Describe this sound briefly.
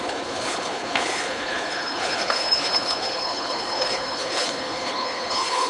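Train wheels squealing on the rails.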